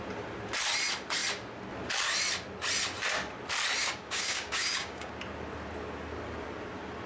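Electric impact gun spinning out 10 mm engine-bay bolts in about eight short trigger pulls, most within the first five seconds.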